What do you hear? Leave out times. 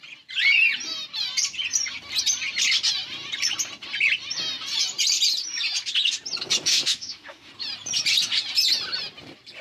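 A flock of budgerigars chirping and warbling almost without pause in rapid, overlapping chatter, with a couple of brief lulls. This is typical of budgies in breeding condition.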